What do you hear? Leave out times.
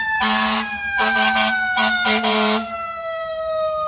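Fire engine siren responding.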